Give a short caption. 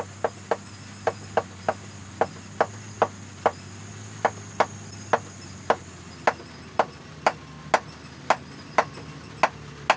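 A bolo's new wooden handle knocked butt-first against a wooden block again and again, driving the handle home onto the blade's tang. It starts with a quick run of light knocks.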